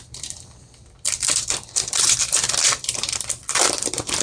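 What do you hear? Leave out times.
Foil Yu-Gi-Oh booster pack being torn open at its crimped top and its foil wrapper crinkled as it is peeled back.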